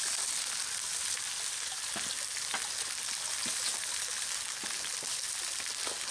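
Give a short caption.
Vegetables sizzling in a metal pot over a wood fire, with scattered clicks and scrapes of a wooden spatula stirring them.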